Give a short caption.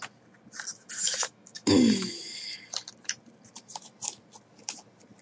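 Small clicks, taps and rustles of makeup packaging being handled.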